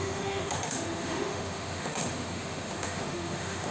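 Laptop keyboard clicking as a pry tool levers it up out of its case: a few sharp plastic snaps, two close together about three-quarters of a second in and another pair about two seconds in.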